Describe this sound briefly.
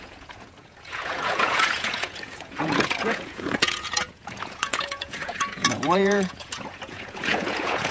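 Wading and splashing in shallow marsh water in rubber-booted waders, with water sloshing and dripping as a trap is hauled up out of a beaver run on a long stick.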